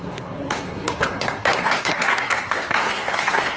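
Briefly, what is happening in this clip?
A roomful of people applauding.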